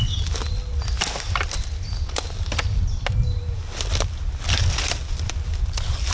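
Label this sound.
logs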